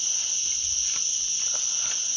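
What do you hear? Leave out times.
A steady, high-pitched chorus of insects, with scattered sharp clicks and knocks over it.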